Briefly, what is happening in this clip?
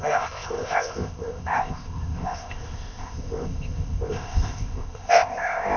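Malinois–German Shepherd cross barking repeatedly at a decoy during bite-suit work.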